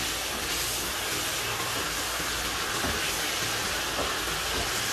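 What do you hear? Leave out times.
Chicken pieces sizzling in hot oil in a nonstick karahi: a steady frying hiss.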